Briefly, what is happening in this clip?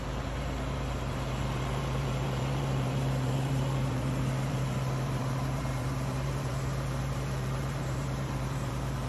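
Diesel engine of a harvest tractor or combine running steadily at a constant speed.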